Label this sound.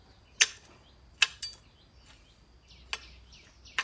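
hoe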